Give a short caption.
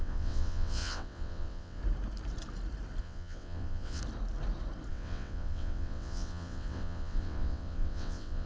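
Wind rumbling on the microphone over choppy sea water splashing around a paddled sea kayak.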